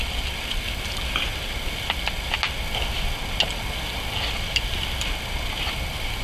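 Campfire crackling: scattered sharp pops and clicks at irregular times, one louder crack a little under two and a half seconds in.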